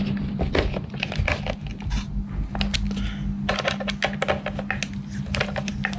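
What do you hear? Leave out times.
Screwdriver turning screws into the plastic back housing of a Mini rev counter: many small clicks and ticks of the driver and plastic.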